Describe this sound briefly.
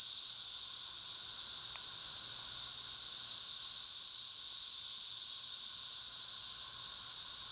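Dense chorus of 13-year periodical cicadas.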